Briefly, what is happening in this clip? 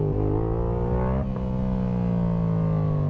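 Yamaha sportbike engine revving hard in first gear for a wheelie, the revs falling away as the throttle closes.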